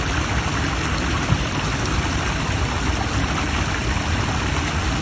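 Backyard pond waterfall, fed by a pump through a Jiffy bio filter, splashing steadily over rocks into the pond. It cuts off suddenly near the end.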